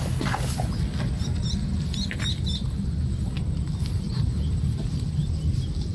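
Cattle tearing and chewing grass: a faint crunching, crackling patter of short clicks. A steady low rumble runs underneath, and a few faint high chirps come about two seconds in.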